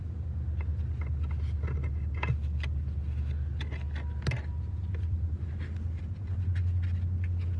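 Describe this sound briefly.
Scattered metal clinks and scrapes from gloved hands working at the mud-packed hydraulic hose fittings inside a mini excavator's track frame by the final drive, over a steady low rumble.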